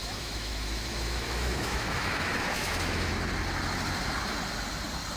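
Road traffic: a vehicle passing on the street alongside, its noise swelling to a peak about two and a half seconds in and then fading, over a steady low rumble.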